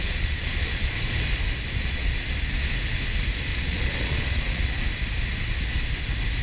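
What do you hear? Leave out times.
Porsche 968 at speed on a winding road: a loud, steady rush of wind and road noise, with the engine note faintly rising and falling underneath as the car works through the curves.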